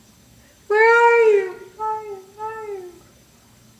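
A toddler's high-pitched voice calling out: one loud drawn-out call that rises and falls, then two softer, shorter calls.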